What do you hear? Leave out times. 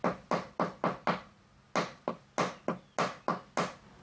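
Sharp taps of a screwdriver's plastic handle butt, used as a hammer to knock a fitting onto the RC crawler's metal lower link and seat it tight.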